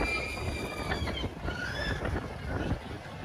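Wind buffeting a phone microphone as a fairground ride spins, a steady low rumble. Over it a long, high-pitched held tone cuts off about a second in, followed by a few shorter high tones.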